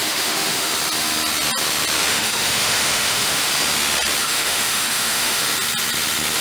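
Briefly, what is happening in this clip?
Ozito circular saw fitted with an abrasive metal-cutting disc, running steadily at full speed.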